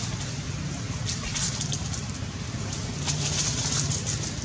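Dry fallen leaves rustling and crackling in quick, irregular bursts as young macaques scramble and wrestle on the leaf litter, over a steady low rumble.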